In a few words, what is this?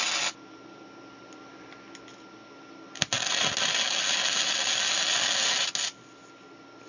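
air tool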